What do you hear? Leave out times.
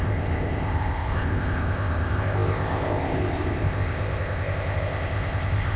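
Boat's outboard motor throttling up from low speed.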